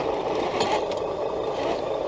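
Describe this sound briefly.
Scale RC crawler climbing a rock ledge: a steady muffled drivetrain noise with a few scrapes and clatters of tyres and body on rock.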